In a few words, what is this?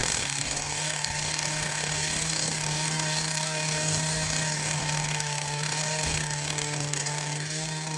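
model boat engine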